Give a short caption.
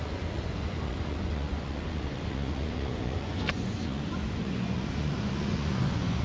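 Steady city street traffic.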